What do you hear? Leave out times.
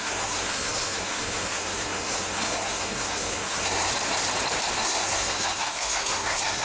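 Large-scale garden-railway model freight train running along the track.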